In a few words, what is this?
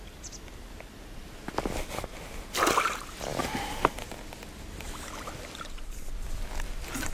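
water splash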